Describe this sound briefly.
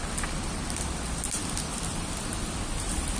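Small brush fire crackling, with irregular sharp pops.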